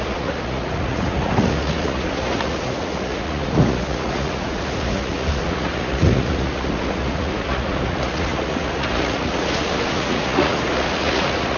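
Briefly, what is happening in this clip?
Choppy inlet surf and wind buffeting the microphone: a steady rushing noise, broken by a handful of short, sharp thumps.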